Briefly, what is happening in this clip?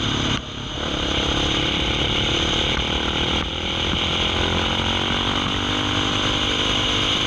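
Engine of a quad bike (ATV) under way, its note rising and falling as the throttle is worked.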